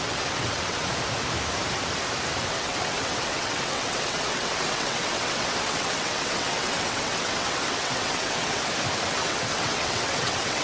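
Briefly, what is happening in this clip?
Steady rain falling, an even hiss that holds the same level throughout.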